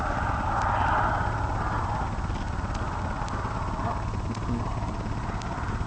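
Radio-controlled model airplane engine droning high overhead, a rough buzz that slowly fades as the plane flies away, over a low rumble.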